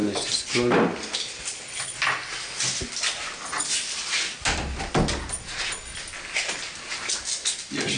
Dubrovnik, July 1992, climbing up the city bell tower - towards the end of war
Tonci Krasovac(73)leading us towards the top of the city bell tower and showing damages made by frequent shelling; by family tradition responsible for bells and the town clock, both wound up manually, he did it every day during the siege notwhistanding danger, his angina pectoris, one lost kidney and destroyed home. His bells and the local radio were the only sounds to be heard in the town without electricity -besides the sounds of bombardment. Kept spirits high.